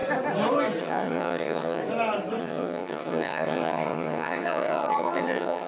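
Several people talking at once in a hall, overlapping chatter, with a steady hum running underneath.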